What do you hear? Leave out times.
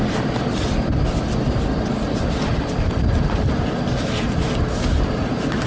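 Banana leaf being folded and pressed around a cake by hands in plastic gloves: soft, irregular rustling and crinkling.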